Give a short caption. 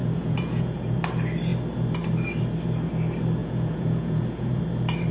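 Metal spoon clinking and scraping against a ceramic bowl while scooping out soft milk curds.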